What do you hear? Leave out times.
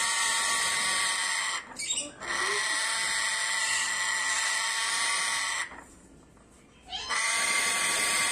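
African grey parrot giving long, harsh, angry calls.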